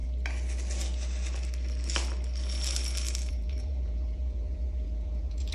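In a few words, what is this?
lentils pouring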